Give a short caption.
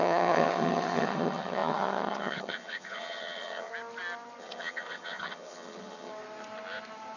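Citroën C2 rally car driven hard on a loose dirt stage.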